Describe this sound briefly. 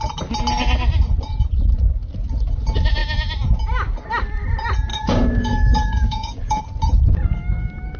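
Goats bleating.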